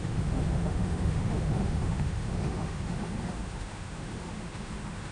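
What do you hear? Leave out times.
Rainstorm soundtrack.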